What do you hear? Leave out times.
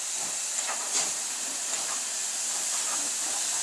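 Two coupled steam locomotives hissing steam steadily as they move slowly past.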